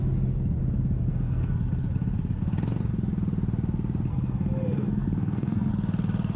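Classic car engine running close by at a steady speed, with an even, rapid exhaust beat.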